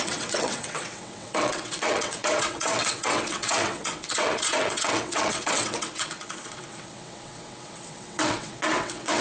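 Orange dead-blow hammer striking the aluminium case of a Subaru Lineartronic TR690 CVT in quick runs of sharp blows, about three a second. There is a pause of a couple of seconds before a last short run near the end. The blows are knocking the bell housing loose from the case once its bolts are out.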